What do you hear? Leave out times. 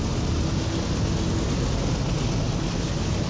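CSX freight train passing close by.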